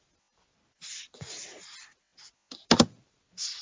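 Sharp clicks close to the microphone, a quick pair about three seconds in, with faint breathy hiss between them.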